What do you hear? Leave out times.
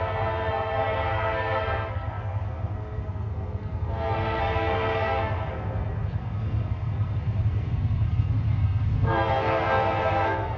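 Diesel freight locomotive approaching and sounding its multi-note air horn in five blasts, the last two close together, over the deep rumble of its engine.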